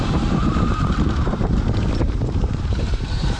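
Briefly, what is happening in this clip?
Wind rumbling on the microphone and knobby tyres rolling over a dirt trail on a riding Sur-Ron electric dirt bike, under a faint electric-motor whine that shifts up and down in pitch.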